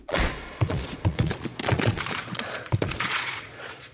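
Playback of a mixed action fight-scene soundtrack: a dense run of thuds and impacts with footstep foley and scuffs, starting abruptly.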